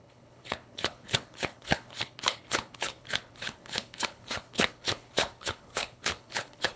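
A deck of tarot cards being shuffled overhand, the cards slapping together in a steady rhythm of about three strokes a second, starting about half a second in.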